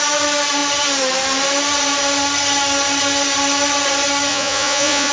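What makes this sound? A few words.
drone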